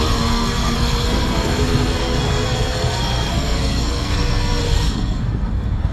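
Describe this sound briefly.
Street traffic with a loud vehicle passing close by.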